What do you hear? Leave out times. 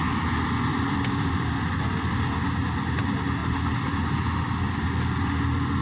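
An 8070 combine harvester cutting wheat.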